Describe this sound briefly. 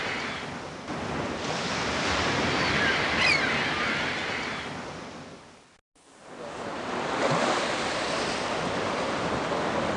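Ocean surf: waves washing in and out.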